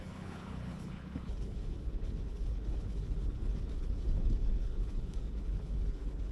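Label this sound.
car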